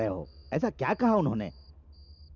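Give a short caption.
A voice speaks briefly.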